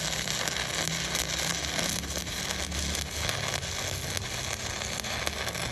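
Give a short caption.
Stick-welding arc from a 200 A Volt 2-in-1 inverter welder, crackling and sizzling steadily as the coated electrode burns and throws spatter.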